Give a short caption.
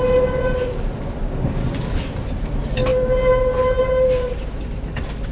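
Engine and road noise of a truck-based motorhome being driven, a steady low rumble.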